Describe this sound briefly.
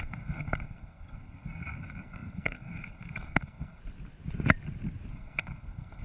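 Irregular footsteps crunching on creek-bank stones and sloshing through shallow creek water, with brush and gear rustling close by.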